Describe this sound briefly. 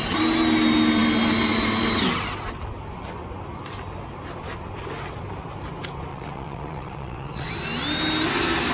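Cordless drill driving two screws through a metal gate hinge into the wooden rail, one after the other.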